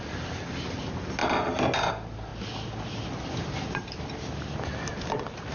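Cutlery and dishes clinking and scraping as fried dumplings are laid out on a plate. There is a longer scrape about one and a half seconds in and a few short sharp clinks later.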